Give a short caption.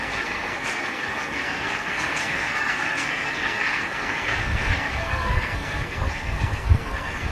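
A flock of barnacle geese calling, many calls overlapping without a break.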